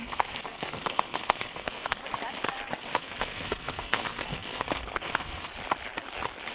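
Hoofbeats of ridden horses moving at a brisk pace, with tack rattling: a steady run of irregular clicks and knocks.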